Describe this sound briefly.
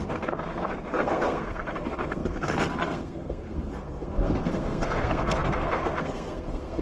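Wind rushing over a handlebar-mounted microphone while an e-bike rides a dirt singletrack, its tyres rumbling over the rough trail.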